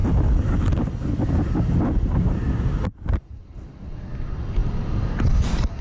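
Loud rumbling noise on the camera's microphone as the camera is moved and handled, with a few knocks. It drops out briefly about three seconds in.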